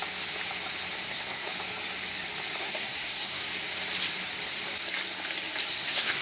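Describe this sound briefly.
Panko-crumbed fish fillets deep-frying in hot oil in a frying pan, a dense steady sizzle with occasional pops.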